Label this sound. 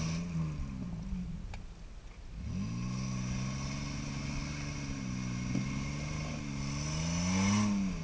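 car engine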